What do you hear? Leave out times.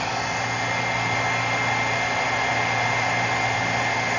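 Small handheld hair dryer running close over wet acrylic pour paint.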